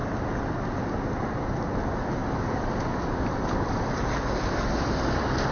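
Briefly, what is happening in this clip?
Steady outdoor traffic noise, an even wash of sound from cars on a wet road with no single event standing out.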